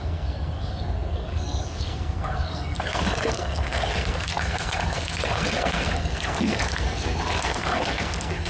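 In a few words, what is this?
fish splashing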